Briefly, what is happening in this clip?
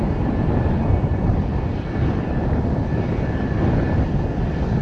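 F-4EJ Kai Phantom II's twin J79 turbojets whining as the jet taxis.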